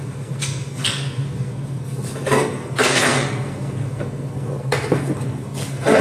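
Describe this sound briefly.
Irregular metal knocks and clanks as a welded steel hitch bracket and tools are handled on a steel welding table.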